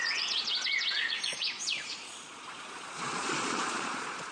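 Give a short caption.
Seashore ambience.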